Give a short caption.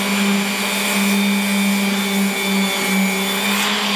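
Woodshop power-tool motors running steadily.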